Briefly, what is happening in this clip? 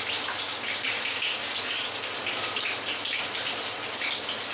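Patties of batter frying in hot oil in a pan, a steady sizzle with fine crackling, loudest just after they go in and easing off gradually.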